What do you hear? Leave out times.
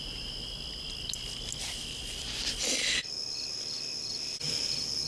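Night insects, crickets, trilling steadily at a high pitch.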